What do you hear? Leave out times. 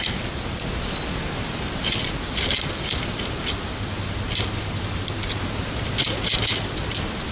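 Eurasian red squirrel cracking and gnawing seeds or nuts at a bird feeder: irregular sharp crunching clicks, sometimes several in quick succession.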